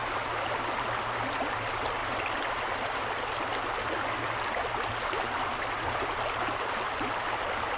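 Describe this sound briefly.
Mountain river flowing, a steady, even rush of water.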